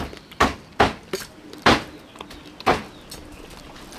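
A run of sharp knocks, about six in three seconds at uneven spacing, then a pause near the end.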